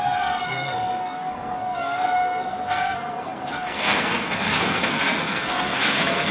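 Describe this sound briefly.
Hooded freight wagons rolling past, their wheels squealing on the rails.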